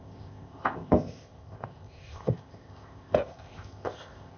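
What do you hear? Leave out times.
Knocks and clatter on the boat as a crab pot is handled.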